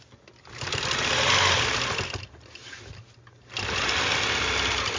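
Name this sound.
quilting machine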